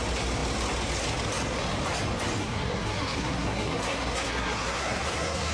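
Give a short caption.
Taiwan Railway R100-series diesel-electric locomotive running as it pulls a freight train out. A long string of freight wagons follows, rolling past steadily, wheels clattering over the rail joints.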